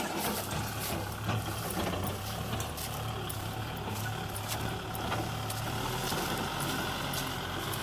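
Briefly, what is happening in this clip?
Kubota M6040SU tractor's four-cylinder diesel engine running steadily under load while pulling a disc plough through grassy ground, with frequent short clicks and rattles over the engine note.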